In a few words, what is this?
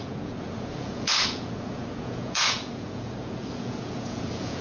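wooden percussion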